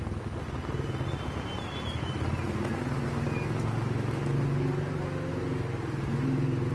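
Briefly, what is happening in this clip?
Motorcycle tricycle engines running close by, a low steady rumble over the hiss of heavy rain.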